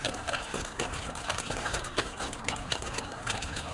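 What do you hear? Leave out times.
White vinegar poured from a plastic gallon jug into a pail already part-full of liquid, splashing steadily.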